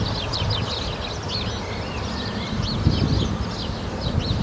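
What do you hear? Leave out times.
Small birds chirping in a rapid, continuous chatter.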